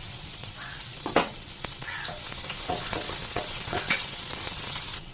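Chopped onion hitting hot oil in a kadai and sizzling loudly, with short knocks of a spatula against the pan as it is stirred. The sizzle cuts off suddenly near the end.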